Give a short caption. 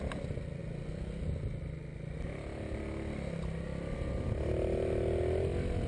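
Motor scooter running at riding speed: a steady low rumble, with three short higher-pitched whines along the way.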